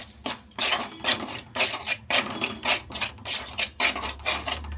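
A utensil scraping and clattering against a steel kadai while stirring wheat flour, in quick strokes about four a second. A low hum swells near the end.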